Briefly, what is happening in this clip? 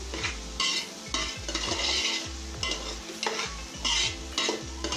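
Chopped vegetables frying in oil in a large aluminium pot, sizzling while a metal spoon stirs them and scrapes the pot in repeated strokes.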